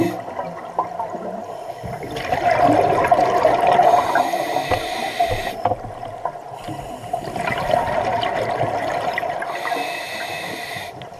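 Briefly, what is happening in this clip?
Scuba diver breathing through a regulator underwater: a short hissing inhalation.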